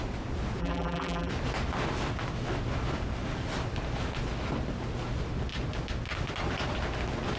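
Rustling and small knocks of things being moved around inside a fabric diaper bag, with a quick run of clicks a little before the end.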